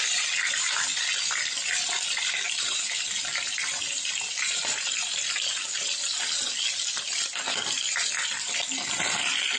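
Whole tulingan (bullet tuna) frying in hot oil in a pan, crackling and spattering steadily. Near the end the frying gets louder and a utensil scrapes the pan as the fish are turned.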